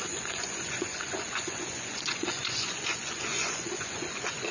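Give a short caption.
Close-up eating sounds: a man chewing and smacking his lips, with irregular wet clicks and fingers squelching through the pork and rice.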